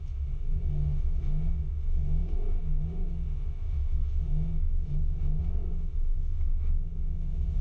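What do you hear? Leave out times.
Toyota Cresta's engine heard from inside the cabin while the car is driven hard on ice, its pitch rising and falling again and again as the throttle is worked, over a heavy low rumble.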